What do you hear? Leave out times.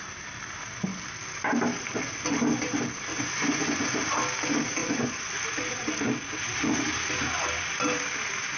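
Onions, curry leaves and diced potato sizzling in oil in a kadai while a steel spatula stirs them, with repeated scrapes and knocks of the metal spatula against the pan.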